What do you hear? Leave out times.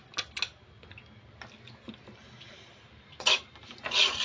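A spoon scraping against a pan while stirring grated coconut into wheat flour. A few light taps come first.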